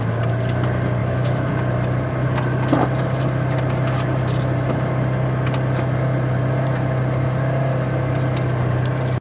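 A vehicle's engine running steadily, heard from inside the cab while driving over a rough grassy track, with scattered clicks and rattles from the ride. The sound cuts off suddenly near the end.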